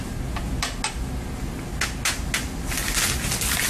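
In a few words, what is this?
paper tapping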